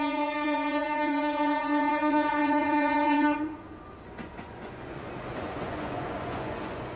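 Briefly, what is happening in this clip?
Indian Railways electric locomotive sounding one long, steady horn note as it approaches on the adjacent track.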